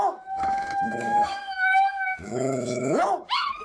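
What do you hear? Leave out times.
A coonhound and a Chihuahua howling together.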